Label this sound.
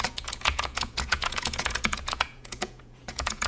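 mechanical keyboard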